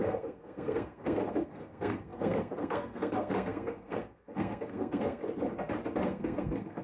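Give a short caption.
Hoover front-loading washing machine drum turning in the prewash, wet laundry tumbling and sloshing in water with an irregular splashy patter.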